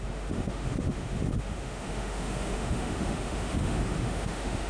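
Wind buffeting the camera microphone in low, irregular gusts for the first second and a half, giving way to a steady rushing hiss.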